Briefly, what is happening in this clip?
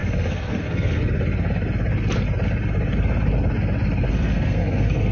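Outrigger fishing boat's engine running steadily, a low continuous drone.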